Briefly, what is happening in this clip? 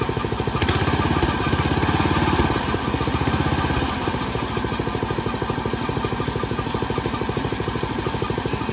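Small 7 HP petrol engine of a handmade mini tractor running steadily, with a fine, even rhythm.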